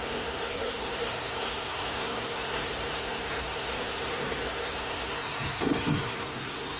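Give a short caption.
A few handling knocks.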